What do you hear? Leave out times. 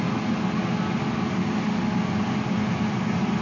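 Tidylife air fryer running: the steady hum of its fan and heater, with a low steady tone.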